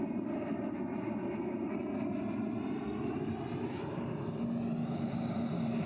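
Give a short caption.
JETFAN-120 PRO electric ducted fan on a radio-controlled jet running hard in flight, a steady rushing whine that swells as the jet passes.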